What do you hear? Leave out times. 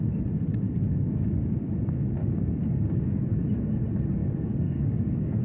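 Jet airliner cabin noise on landing: a steady low rumble of engines and airflow.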